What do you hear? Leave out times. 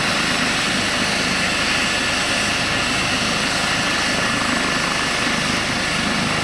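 Eurocopter EC135 twin-turbine helicopter running on the ground with its rotor turning: a steady turbine whine over the rotor noise, unchanging.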